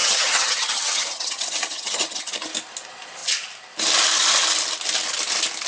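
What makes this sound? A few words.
pasta pouring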